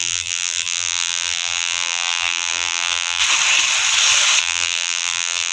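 Dosa batter sizzling on a hot tawa as a ladle spreads it outward in circles: a steady hiss that grows a little louder about three and a half seconds in.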